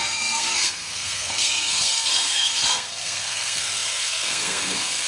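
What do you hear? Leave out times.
Steel being ground with a hand-held grinder.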